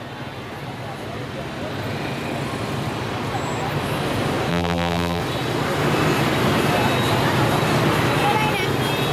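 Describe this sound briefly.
Busy street traffic, mostly motorbikes and scooters with some cars, running steadily.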